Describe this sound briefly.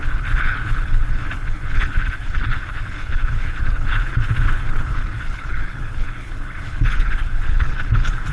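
Mountain bike descending a rough dirt trail: wind rumbling on the action camera's microphone, with the bike's knocks and rattles over bumps throughout and a few harder thuds.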